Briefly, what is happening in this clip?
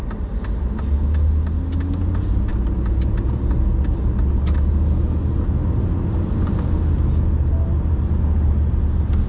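Car driving on city streets, heard from inside the cabin: a steady low rumble of engine and tyres.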